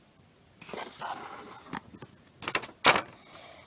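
A short breathy laugh, then hands handling a small polymer clay miniature over a table, with a few sharp knocks about three seconds in, the last and loudest of them the loudest sound here.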